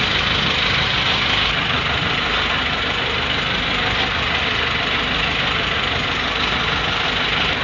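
Motorized outrigger fishing boat's engine running steadily while the boat is underway.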